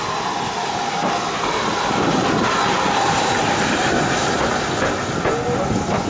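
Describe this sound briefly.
Southern Railway U class 2-6-0 steam locomotive 31806 pulling away.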